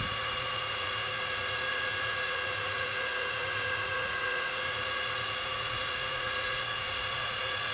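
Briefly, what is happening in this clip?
Fire boat's engine running under way.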